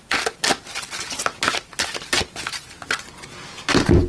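A deck of oracle cards shuffled by hand: a run of quick, irregular card snaps and flicks, with a louder thump near the end as cards are put down on the table.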